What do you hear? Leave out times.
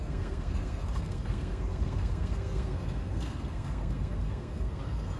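Toyota Coaster minibus on the move.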